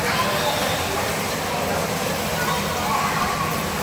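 Indoor swimming pool ambience: indistinct voices of swimmers and instructors over a steady low hum.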